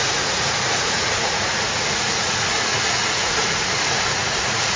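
Dam outfall discharging a high-pressure jet of water that crashes into the pool below: a steady hiss that sounds basically like static.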